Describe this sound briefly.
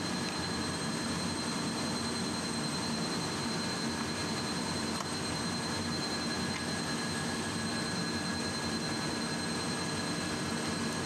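Steady, loud machinery drone with constant high-pitched whines, as from running machines and cooling fans. A few faint clicks and taps rise above it.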